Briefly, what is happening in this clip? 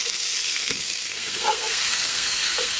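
Smoked, cured pork belly searing in hot oil in a cast-iron Dutch oven: a steady sizzle, with a couple of light utensil taps.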